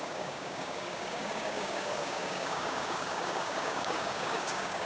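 Shallow river flowing, a steady rush of water.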